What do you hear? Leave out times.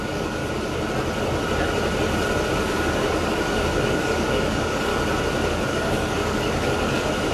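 Narrow-gauge passenger train running, heard from inside a coach: a steady running noise with a constant high-pitched whine.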